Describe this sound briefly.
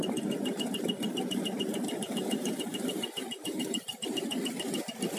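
An engine running steadily.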